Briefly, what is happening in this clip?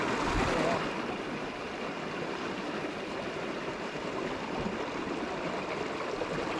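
Mountain stream running.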